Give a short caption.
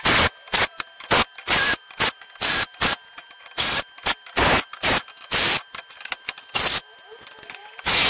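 Cordless impact driver run in short bursts, one after another, driving screws into a steel router-table top plate.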